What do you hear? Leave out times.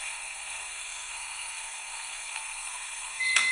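Compressed calibration gas hissing steadily from a cylinder through a 6 LPM flow regulator into a breathalyzer during calibration.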